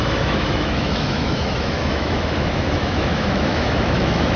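Heavy diesel machinery running: a wheel loader and dump trucks working nearby make a steady rumble.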